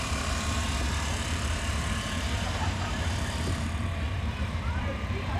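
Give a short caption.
Steady low rumble of race-car engines in a dirt-track pit area, with indistinct voices mixed in.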